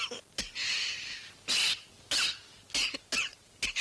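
A man coughing in a string of short, loud coughs, about seven of them, unevenly spaced.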